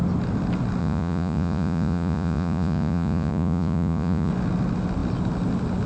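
A steady low mechanical hum, like an engine idling, with a faint high-pitched tone that comes and goes about every second and a half.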